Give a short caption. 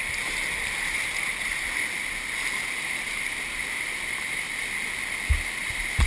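Steady rush of whitewater rapids picked up by a camera at water level.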